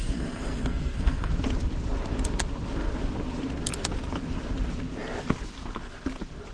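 Mountain bike rolling along a dirt forest singletrack: steady tyre rumble on the packed sand with wind noise on the action camera's microphone, and a few short clicks and rattles from the bike.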